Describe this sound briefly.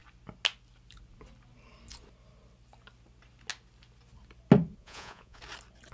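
Close-miked crunching and chewing of crisp tortilla chips, with sharp crunches scattered throughout.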